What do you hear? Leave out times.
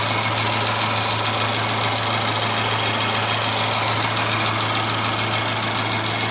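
Subaru EJ22 2.2-litre flat-four engine idling steadily, heard from under the car.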